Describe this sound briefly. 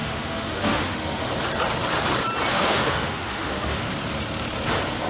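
Railway track tamping machine at work: its hydraulically vibrated tamping tines plunge into the ballast and squeeze it under the sleepers over the machine's steady running.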